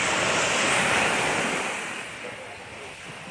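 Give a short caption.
Surf washing onto a beach, mixed with wind on the microphone.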